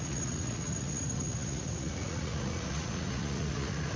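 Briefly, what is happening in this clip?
Steady low rumble of outdoor traffic noise, with faint high thin tones coming and going.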